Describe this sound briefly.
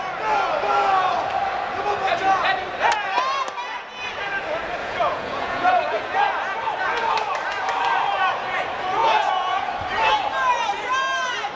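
Many spectators and coaches talking and shouting over one another throughout.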